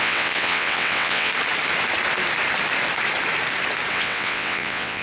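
Large audience applauding, the clapping slowly dying down near the end.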